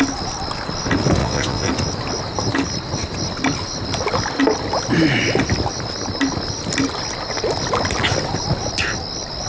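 Night-time riverside ambience: water lapping against moored wooden boats, with scattered small knocks and clicks, one sharper knock a little before the middle. A steady, evenly pulsing high chirp of insects runs underneath.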